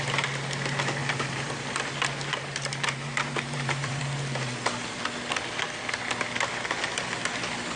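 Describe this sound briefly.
HO scale model freight cars rolling along sectional track, their small wheels clicking irregularly over rail joints, over a steady low hum.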